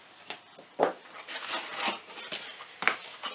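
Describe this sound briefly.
Cardboard box being opened by hand: card rubbing and scraping as the outer sleeve slides off and the lid is lifted, with a few sharp knocks of the box being handled.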